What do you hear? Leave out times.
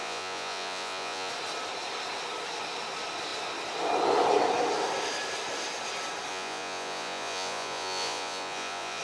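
F-35C Lightning II's single Pratt & Whitney F135 jet engine running at taxi power across a carrier flight deck.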